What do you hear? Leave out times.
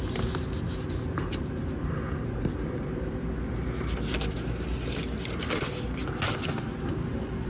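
Steady low background rumble, with a few soft rustles and taps as the paper manual is handled and shifted to another page.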